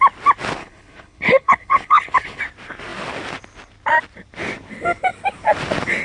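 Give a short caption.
A woman's high-pitched laughter in quick runs of short giggling notes, with breathy intakes of breath between the runs.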